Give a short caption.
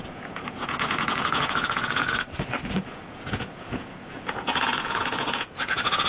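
A bare utility-knife blade is scraped in long strokes along an unpainted, moulded-in-colour plastic Honda Africa Twin handguard, shaving out the scuffs and dents left by a drop.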